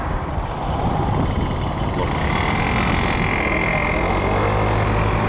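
Moped scooter engine heard from on board while riding, with a rough rumble of wind on the microphone at first; a steady engine note comes through about two seconds in and grows clearer toward the end.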